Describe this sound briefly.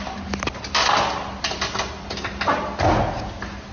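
Spatula and palette knife scraping thick paint across a wall in irregular strokes.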